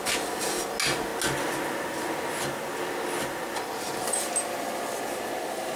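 Small inline duct fan running steadily off a 12 V battery, pulling air through a homemade filter box. Two sharp clicks about a second in as the box is handled.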